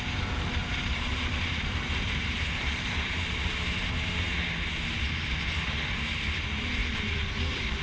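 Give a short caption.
A sport motorcycle at steady highway cruising speed: constant wind rush buffeting the bike-mounted microphone, with the engine's drone underneath, its pitch drifting only slightly.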